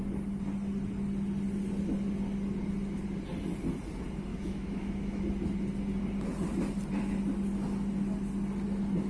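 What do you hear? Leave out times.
Train noise: a steady hum over an even running rumble, with a few faint knocks.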